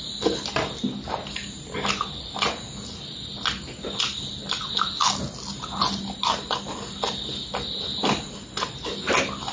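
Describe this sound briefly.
Close-up eating sounds of fried fish and rice eaten by hand: wet chewing, lip smacks and crunching, many short sharp sounds in quick irregular succession. A steady high-pitched tone runs underneath throughout.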